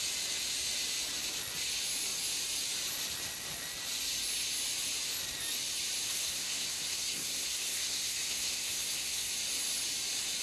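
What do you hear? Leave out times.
High-speed air-turbine dental handpiece with a tapered diamond bur, running with a steady high-pitched whine and hiss as it grinds down the buccal cusp of a model lower molar during a crown preparation.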